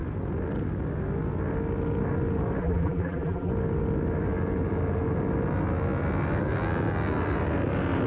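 Small race motorcycles' engines running on a starting grid: a steady held drone, then engine revs rising and falling near the end.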